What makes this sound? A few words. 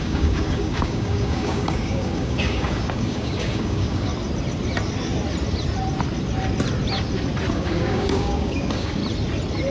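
tennis ball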